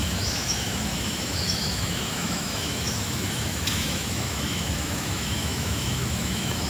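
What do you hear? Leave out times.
Tropical forest ambience: a steady high-pitched insect drone over a faint, evenly pulsing chirp, with a few short bird calls now and then and a low rumble underneath.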